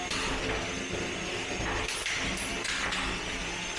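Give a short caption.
Antweight combat robots fighting: the whine of a spinning drum weapon and the small drive motors, with sharp knocks as the robots strike each other.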